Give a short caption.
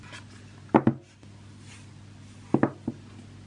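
Hands handling a cardboard sunglasses box and a hard clamshell glasses case: a handful of separate knocks and taps.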